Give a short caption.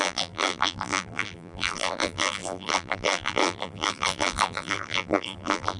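Chewing and biting of squid in a spicy salad: a dense run of crunchy, wet chewing clicks.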